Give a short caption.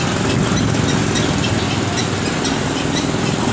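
Outdoor ambience: a steady low rumble of vehicle traffic, with faint scattered high chirps over it.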